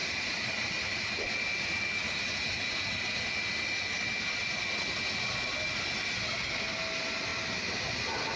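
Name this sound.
crane engine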